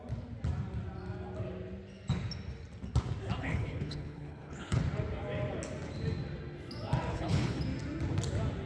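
A volleyball being struck and bouncing on a hardwood gym floor: a string of sharp smacks and bounces that ring in the large hall, over players' voices.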